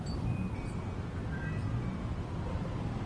windy night at a terrace, Neuquén, Argentina
neuquén, wind, terrace, airplane, cars
20 January, 22:00